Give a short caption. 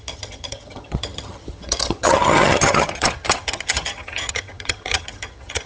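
Clicks and rattles of a camping kitchen table's metal legs as its adjustable feet are pulled down and locked into place.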